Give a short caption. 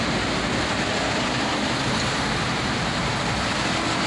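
Steady rushing background noise with no clear strokes or clicks.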